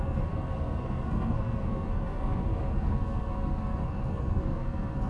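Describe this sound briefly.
Car engine and road noise heard from inside the cabin while driving: a steady low rumble with a faint engine hum.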